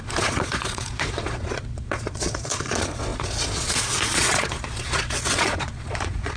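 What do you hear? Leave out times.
A cardboard-backed plastic blister pack of shower curtain hooks being torn and peeled open by hand: irregular crinkling of the plastic and tearing of the card.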